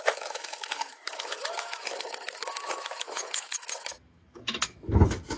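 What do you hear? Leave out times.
Metal work noises of a car being raised on a steel floor jack and set onto jack stands.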